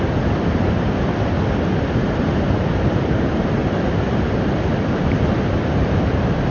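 Steady rush of a mountain stream's flowing water, with a couple of low thumps near the end.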